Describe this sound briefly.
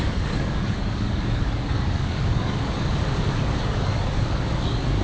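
Motor scooter engine running steadily as it rides through shallow floodwater, with the swish of water from the tyres and wind on the microphone.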